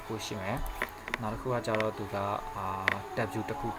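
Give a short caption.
A voice talking or singing without clear words, over a steady high hum.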